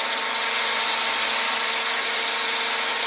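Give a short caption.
Electric stick blender with a whisk attachment running steadily at one speed, a steady motor hum, whisking eggs, sugar and butter into batter.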